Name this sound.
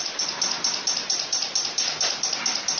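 relay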